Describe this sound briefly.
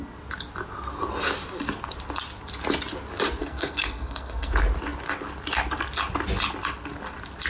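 Eating sounds of a person biting into and chewing crayfish in sauce: many short, irregular clicks and crunches of mouth and shell.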